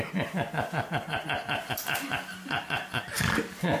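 A person laughing hard in a long run of quick 'ha' pulses, about six a second, with a short noisy burst about three and a half seconds in.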